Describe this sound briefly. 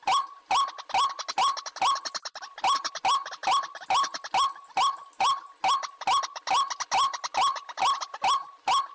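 White-breasted waterhen calls played as a bird lure.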